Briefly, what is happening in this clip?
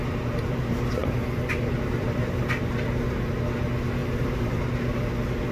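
Steady low mechanical hum.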